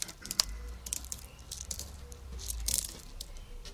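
Dry pigeon corn mix of maize, peas and smaller grains rustling and clicking as a hand scoops and handles it in a bin, in scattered crunchy bursts with a few louder rattles near the start and about three seconds in.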